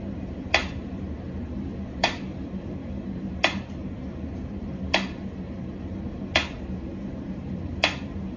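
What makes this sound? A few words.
metronome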